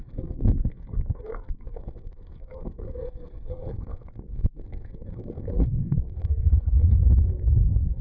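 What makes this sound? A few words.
underwater water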